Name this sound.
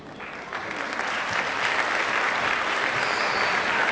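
applause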